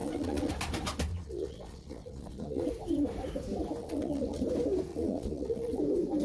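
Many domestic pigeons cooing together in a loft, a steady overlapping burble. About half a second in there is a short run of sharp clatters.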